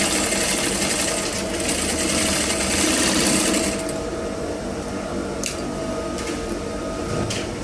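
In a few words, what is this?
sewing machine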